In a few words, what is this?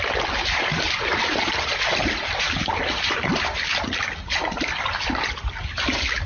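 water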